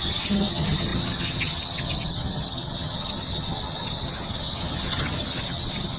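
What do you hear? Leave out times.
Crickets calling in a steady, unbroken high-pitched chorus.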